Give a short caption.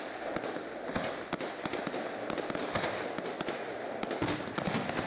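Aerial firework shells bursting in a dense, continuous barrage of bangs and crackling.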